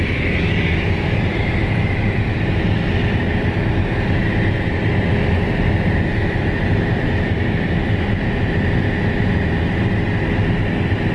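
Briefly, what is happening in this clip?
Steady, loud drone of a light single-engine propeller plane's engine and propeller, heard from inside the cockpit in level flight.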